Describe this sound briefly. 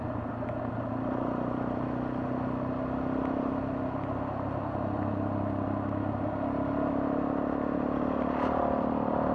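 Motorcycle engine running steadily on the move, heard from the rider's camera.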